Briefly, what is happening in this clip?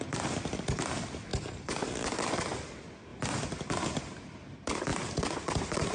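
Fireworks display: a dense, rapid barrage of bangs and crackling as rising comets and aerial shells go off, broken by a few brief lulls.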